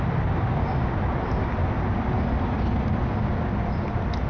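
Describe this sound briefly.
Steady low outdoor rumble, typical of distant traffic or wind noise on the microphone.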